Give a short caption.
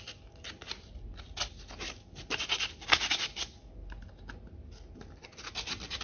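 Fine sandpaper rubbed by hand over the edges of a small wooden piece to take off splinters, in runs of quick back-and-forth strokes with short pauses between.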